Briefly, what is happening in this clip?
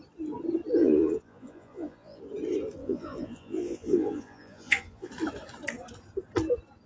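Domestic pigeons cooing in short, repeated low bouts.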